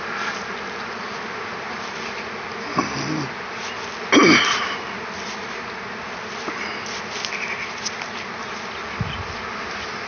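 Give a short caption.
Honeybees buzzing steadily around beehives.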